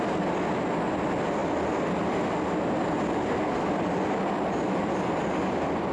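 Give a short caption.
Metro train running at speed through a tunnel, heard from inside the carriage: a steady rumble of wheels on rail.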